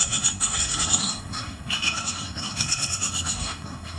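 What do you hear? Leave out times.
Great tit nestlings calling in a nestbox, heard through a television's speaker: bursts of rapid, high-pitched chirping with short pauses between them.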